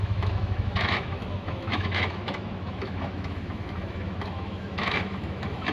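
An engine idling with a steady low, pulsing run, and a few short sharper sounds over it.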